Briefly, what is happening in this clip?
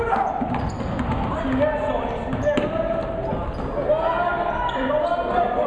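Basketball dribbled on a hardwood gym floor, with sharp bounces, amid a continuous hubbub of players' and spectators' voices.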